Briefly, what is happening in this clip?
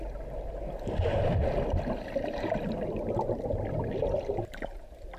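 Muffled underwater rushing and gurgling of air bubbles streaming around a diver, as picked up underwater.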